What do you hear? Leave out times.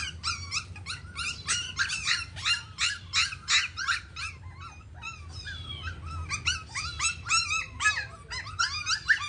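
Puppies squealing and whimpering in a string of short, high-pitched calls while crowding around food bowls.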